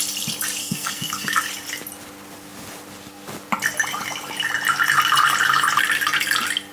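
White wine and white vinegar poured from glass bottles into an empty stainless steel pot, in two pours: a splashing stream for about two and a half seconds, then after a short pause a louder, longer pour with fizzing from the wine foaming, cutting off near the end.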